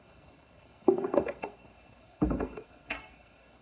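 A few knocks and clinks of a ceramic baking dish and utensil being handled on a stone countertop: a cluster of light knocks, a heavier thud, then a sharp clink that rings briefly.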